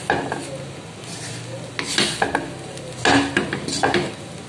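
A wooden spatula stirring and scraping grated coconut around a stone-coated wok as it is dry-fried into kerisik. Irregular soft scrapes and knocks, the loudest just past three seconds in.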